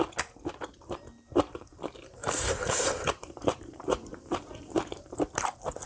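Close-up chewing of boiled pork trotter meat and skin: quick wet mouth clicks and smacks, with a louder stretch of chewing about two seconds in.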